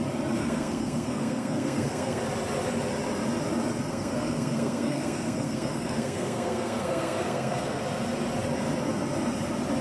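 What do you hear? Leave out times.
Handheld gas torch burning with a steady hiss as it is passed over wet acrylic paint to bring up cells.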